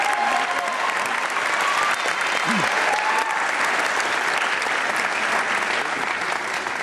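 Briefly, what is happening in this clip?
Audience applauding.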